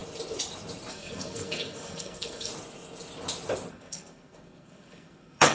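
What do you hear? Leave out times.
Kitchen tap running as a kitchen knife is rinsed at the sink.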